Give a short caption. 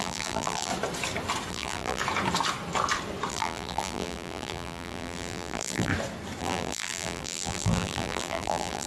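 Scattered small clicks, taps and shuffles as two dogs move about and mouth a soft fluffy toy.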